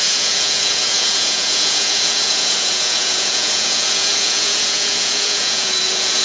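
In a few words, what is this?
track saw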